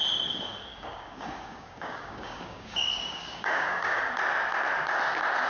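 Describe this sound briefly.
Table tennis balls clicking off bats and tables in a sports hall, with several short high ringing pings. Two longer spells of even crowd noise rise over it.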